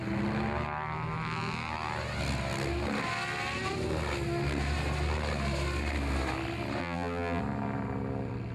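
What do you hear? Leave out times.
Radio-controlled helicopter flying: a steady drone from its rotor and drive, with a whooshing that sweeps up and down in pitch as it passes close.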